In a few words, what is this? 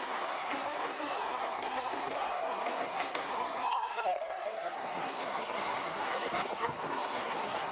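passing train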